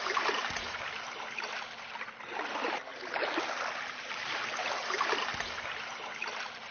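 Small fjord ripples lapping and trickling over a pebble shore, faint and uneven.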